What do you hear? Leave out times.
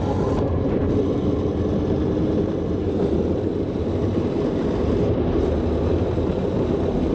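Go-kart driving, its motor running with a steady humming tone that shifts slowly in pitch as the speed changes, over a constant low rumble of the wheels rolling on the floor.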